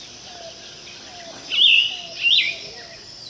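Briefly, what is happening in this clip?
Outdoor nature ambience with birds calling.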